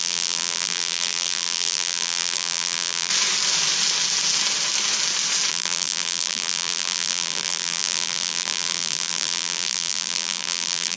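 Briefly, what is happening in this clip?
Boneless, skinless chicken breasts sizzling on a hot Blackstone flat-top griddle.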